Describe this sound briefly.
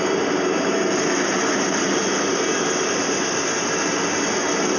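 Rotovac 360i rotary carpet-cleaning machine running over carpet: a loud, steady roar of the spinning head and the vacuum extraction through its hose.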